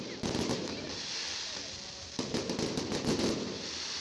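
Fireworks going off in two volleys of sharp bangs, about half a second in and again a little over two seconds in, with a steady high crackle from the bursting shells in between.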